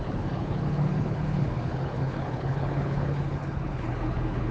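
Steady low drone of vehicle engines from traffic, with no sharp events and a slight swell about a second in.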